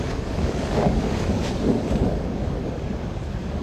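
Steady hiss of rain with a low rumble of a thunderstorm underneath, swelling slightly about a second in.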